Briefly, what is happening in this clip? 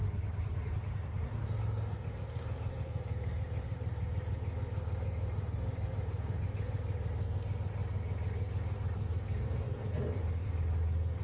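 Forklift truck's engine running as it drives and lifts a load, its note shifting a few times.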